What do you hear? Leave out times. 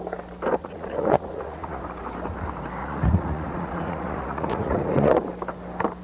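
Camcorder field sound of skateboarding on pavement.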